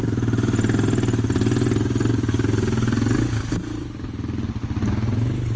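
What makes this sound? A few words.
engine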